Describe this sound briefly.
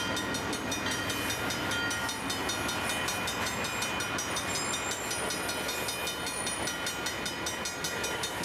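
Railroad grade-crossing bell ringing in rapid, steady strokes while passenger cars roll through the crossing, their wheels clacking over the rails.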